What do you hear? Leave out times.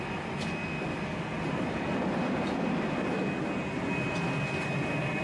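On-board running noise of a JR Central 373 series electric train travelling at steady speed: a steady rumble of wheels on rail with a thin high whine that holds one pitch.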